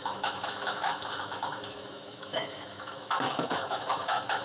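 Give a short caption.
Clear plastic bag crinkling and rustling as it is handled over a stainless steel pot, in dense crackly clusters, with scrapes and knocks of a wooden spoon stirring a stew in the pot.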